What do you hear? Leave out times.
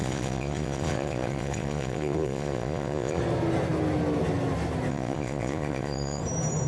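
Scania L94UB bus heard from the passenger saloon while under way: diesel engine running with the whine of its ZF automatic gearbox, several tones rising and shifting with road speed.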